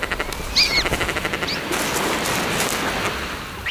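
Caspian terns squabbling between nests in a breeding colony: a fast run of ticking notes and a harsh call about a second in, then wing-flapping rustle, and another short call near the end.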